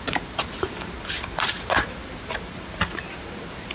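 Tarot cards being shuffled and handled by hand: faint, irregular flicks and slides of card on card, with a few sharper snaps about one and a half seconds in.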